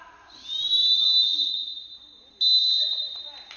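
Referee's whistle blown twice: a long blast about half a second in, then a second blast starting sharply near the end, both at a steady high pitch.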